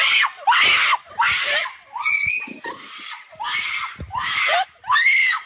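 A girl screaming in a string of about seven short, high-pitched shrieks, each about half a second long.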